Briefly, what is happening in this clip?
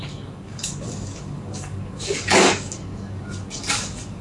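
A few scattered knocks and bumps of household handling, like a door or cupboard being moved, over faint room noise.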